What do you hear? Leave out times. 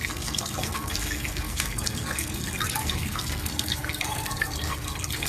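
Water trickling and dripping in a stone garden fountain, falling into its basin in a steady patter.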